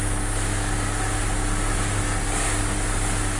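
Hewescraft Sea Runner aluminium boat under way, its engine running at a steady speed: an even drone with a constant low hum, heard from inside the hardtop cabin.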